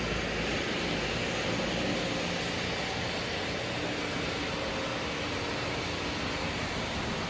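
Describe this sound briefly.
An escalator running, heard from on board while riding it up: a steady mechanical running noise with a faint low hum from the step drive.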